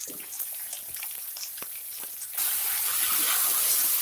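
Raw, freshly washed chicken pieces frying in hot oil in a pressure cooker as a spatula turns them: scattered scrapes and knocks at first, then a loud, steady sizzle sets in about halfway through as the wet meat spreads into the oil.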